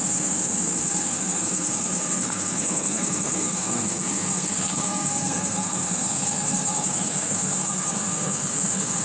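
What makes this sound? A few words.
insects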